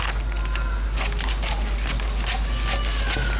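Large tailor's shears cutting through brown pattern paper: a run of short, irregular snips with the paper rustling.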